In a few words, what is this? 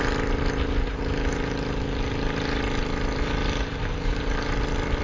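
motorcycle engine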